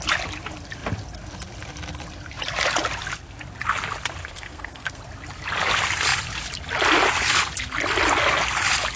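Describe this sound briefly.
Muddy water sloshing and splashing in irregular bursts as bare feet and hands move through a shallow mud pool, groping in the mud for fish.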